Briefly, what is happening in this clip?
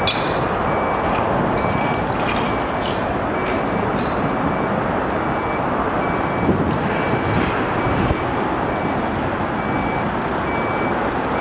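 Large mobile crane's diesel engine running steadily during a truck recovery lift, with a warning beeper sounding in an even repeating pattern.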